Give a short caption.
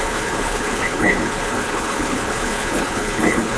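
Anycubic Kobra S1 CoreXY 3D printer printing.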